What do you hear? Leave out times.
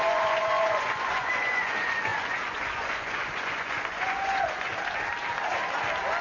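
Audience applauding, with voices calling out over the clapping.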